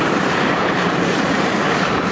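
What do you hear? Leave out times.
Slovenian Railways steam locomotive 25-026 running under way, heard from the cab: a loud, steady din of the working engine and wheels on the rails.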